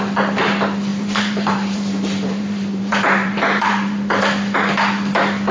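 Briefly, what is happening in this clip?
A table tennis ball clicking off the paddles and table in quick rallies, about five bursts of rapid clicks separated by short pauses, over a steady low hum.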